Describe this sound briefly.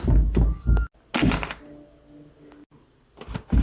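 An onion, a garlic bulb and a half lemon set down one at a time on a cutting board on a kitchen counter.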